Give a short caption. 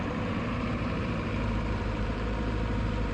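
Cat E120B excavator's diesel engine running steadily while the machine moves and works.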